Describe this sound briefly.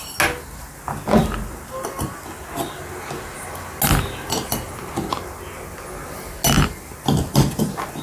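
Scattered metallic clinks and knocks as a metal mini USB fan's cage is bent and pried apart to free the motor.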